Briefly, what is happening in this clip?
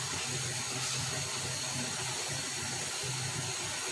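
Mixed vegetables cooking in a karai over a gas burner, a steady sizzling hiss with a few faint pops.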